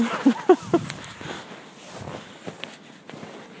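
Footsteps in snow, with a few short vocal sounds in the first second.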